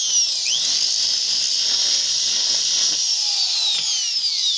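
Handheld electric drill running, its bit boring a hole through the vehicle canopy cover. Its steady high whine dips in pitch briefly about half a second in and slides down near the end.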